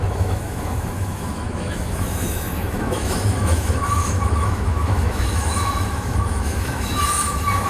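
Toronto Rocket subway train running through the tunnel, heard from inside the car: a steady low rumble that grows louder after about three seconds. Over it come several brief high-pitched wheel squeals, about four, six and seven seconds in.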